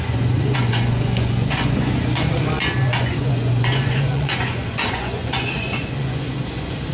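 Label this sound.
spatula on griddle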